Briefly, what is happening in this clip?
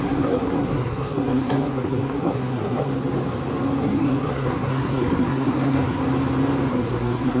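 SANY SY135C crawler excavator running steadily while it digs and dumps soil.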